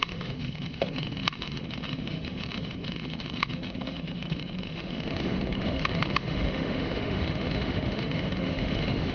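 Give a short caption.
Wind rushing over the microphone of a bicycle-mounted camera at riding speed, with road and tyre noise.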